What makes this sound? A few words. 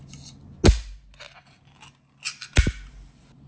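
soda can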